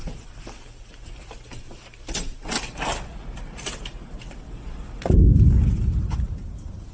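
Several clicks and knocks from a door's handle and latch as the door is pushed open, with footsteps. Past the middle a loud low rumble that fades over about a second and a half is the loudest sound.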